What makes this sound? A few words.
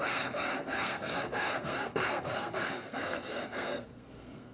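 file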